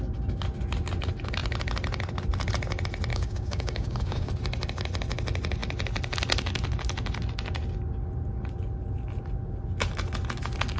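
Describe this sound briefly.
A catnip pouch being handled and shaken over a corrugated cardboard cat scratcher: many fast little crinkles and crackles.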